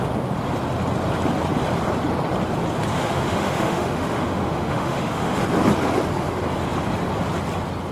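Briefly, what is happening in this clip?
Wind buffeting the microphone over waves washing along the shore, with a low steady rumble underneath.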